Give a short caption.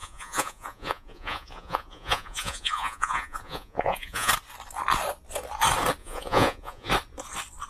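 Biting and chewing waffle-shaped discs of ice, a dense run of crisp crunches one after another.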